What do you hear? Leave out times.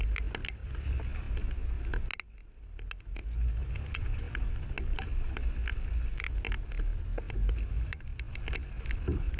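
Jeep driving off-road: a steady low engine and drivetrain rumble with frequent irregular knocks and clicks as the vehicle works over rough trail.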